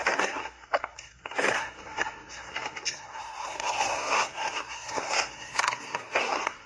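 Close-up crunching and chewing of a frozen block of ice coated in milk powder: a quick run of crunches broken by short pauses, with a fresh bite into the block about four seconds in.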